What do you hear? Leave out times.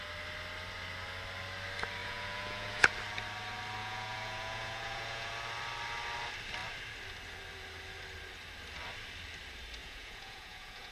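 Triumph Herald 1200's four-cylinder engine heard from inside the cabin while driving, rising slowly in pitch as the car pulls through a gear.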